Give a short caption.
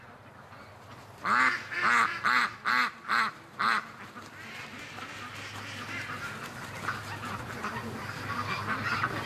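White Pekin ducks quacking in several short runs of loud, repeated calls, with pauses between the runs.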